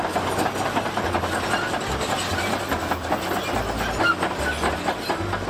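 Caterpillar D10T crawler bulldozer on the move: its diesel engine runs steadily under the dense clanking clatter of its steel tracks.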